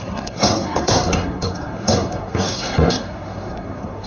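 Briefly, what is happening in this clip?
Scattered clinks and knocks of a stainless-steel wire skimmer against a stainless pot and bowl as cooked sour cherries are scooped out of jam syrup.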